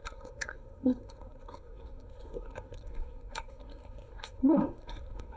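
Close-up mouth sounds of someone chewing raw green eggplant dipped in sambal, with small wet clicks of the mouth. There is a brief voiced sound about half a second in and a louder one near the end.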